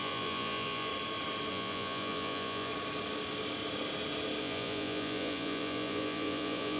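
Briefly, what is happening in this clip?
Large 6 kW DC motor running steadily at speed with a steady whine of several held tones.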